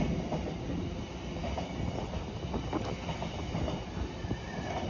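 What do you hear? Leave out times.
Container flat wagons of a freight train rolling past, their wheels rumbling and clattering over the rail joints.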